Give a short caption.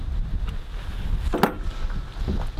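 Wind buffeting the microphone, with scattered light clicks and knocks as a propane regulator and its brass fittings are handled on a 20 lb propane cylinder.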